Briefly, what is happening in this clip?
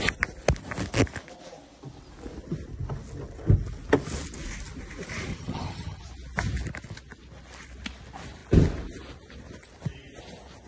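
Muffled handling noise from a lowered, covered camera.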